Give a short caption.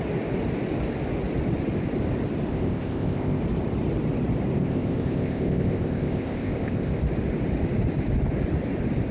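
Surf breaking on a sandy beach, a steady wash of waves, with wind buffeting the microphone.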